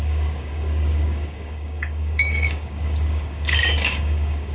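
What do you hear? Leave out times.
Miniature stainless-steel toy pots, cups and lids clinking as they are set down one at a time on a concrete floor, a dozen or so scattered clinks under a steady low hum.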